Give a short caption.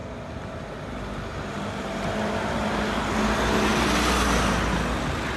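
Cars driving past on a street.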